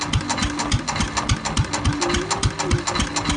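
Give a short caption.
Fairbanks-Morse Z 1 1/2 hp hit-and-miss stationary engine, a single-cylinder hopper-cooled engine, running with a steady rapid beat of exhaust and valve knocks.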